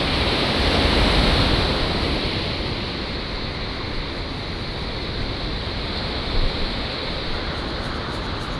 長光, Changbin Township - sound of the waves
sound of the waves